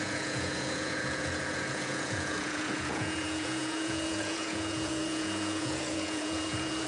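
Electric hand mixer running steadily, its twin beaters whisking a frothy liquid of beaten egg whites, milk and yeast in a glass bowl; a steady motor hum, with a faint higher whine joining about three seconds in.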